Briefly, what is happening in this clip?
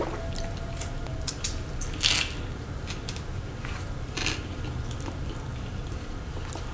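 Close-miked eating sounds: chewing with scattered crisp crunches of deep-fried, battered food. A single sharp knock.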